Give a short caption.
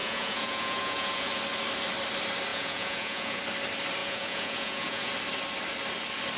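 Gas heating burners hissing steadily on a hot-forming machine as it spins and shapes a red-hot steel workpiece, with a constant machine hum of a few steady tones underneath.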